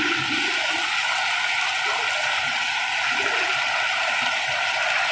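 Boneless chicken cubes in masala sizzling steadily in a nonstick frying pan while a spatula stirs them. The hiss is the water the chicken let out cooking off as the chicken is fried dry (bhuna).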